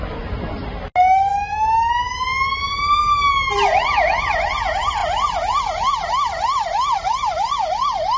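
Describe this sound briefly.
Fire engine siren.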